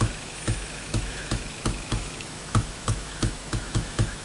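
Sponge dauber dabbing ink onto cardstock: faint, short taps, about three a second.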